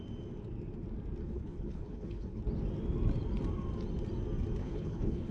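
Outdoor ambience of someone walking: a low rumble of wind on the microphone with faint footsteps. A thin steady high tone stops after about a second.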